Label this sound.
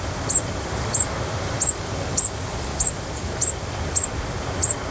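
sparrow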